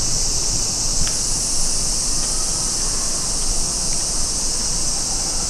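Summer cicadas in a steady chorus: one unbroken high-pitched drone.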